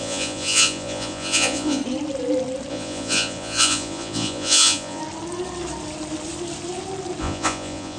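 Cooked mud crabs being stirred in a speckled stone-coated pan: a utensil knocks and clinks against the pan and the hard crab shells about six times, loudest about four and a half seconds in, over sizzling and a low steady hum.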